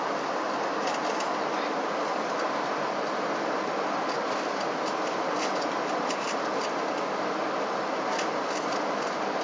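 Steady, even rushing noise inside the cabin of a Boeing 737-700 on descent: airflow along the fuselage mixed with the hum of its CFM56-7B turbofan engines. A few faint light ticks sit on top of it.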